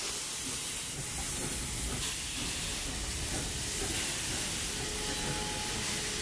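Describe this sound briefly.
A train of carriages pushed back by two steam locomotives, NSW 3237 and 5917, rolling past with a heavy low rumble of wheels on rail.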